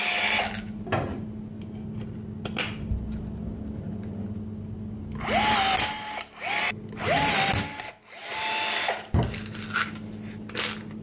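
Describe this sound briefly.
Milwaukee M12 2550 cordless rivet tool setting 1/8-inch stainless steel pop rivets.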